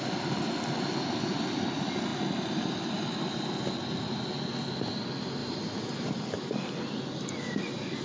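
Portable gas cartridge burner running steadily under a chimney of coal, preheating it to glow before it goes into a live-steam locomotive's firebox, with a few faint clicks in the second half.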